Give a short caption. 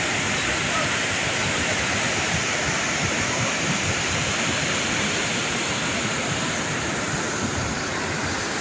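Mountain waterfall pouring over rocks: a steady, unbroken rush of water.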